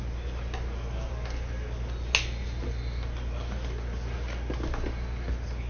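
Sealed trading-card boxes handled and set down on a table: one sharp click about two seconds in and a few softer knocks, over a steady low hum.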